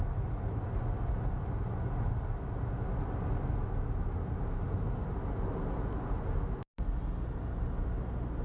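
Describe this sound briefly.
Steady low road and engine noise heard inside the cabin of a car driving at speed.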